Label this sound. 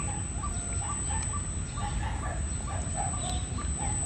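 animal calls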